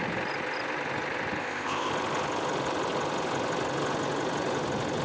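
Diesel engine of a heavy construction machine running steadily, a little louder about two seconds in.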